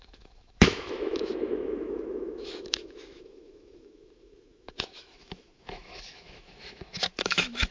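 A single shot from a 20-gauge over/under shotgun about half a second in, echoing off the woods and fading over two to three seconds. Scattered clicks and rustling follow near the end.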